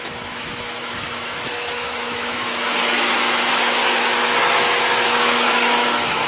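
Ventilation fan running: an even airy rush over a low steady hum, growing louder about two and a half seconds in and easing off near the end.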